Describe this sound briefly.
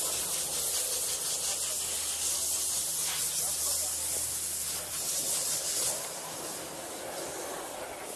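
Snowboard sliding over snow.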